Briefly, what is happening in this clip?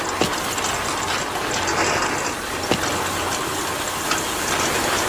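Small geared motor of a DIY model tractor running steadily with a gear whir, broken by scattered sharp clicks.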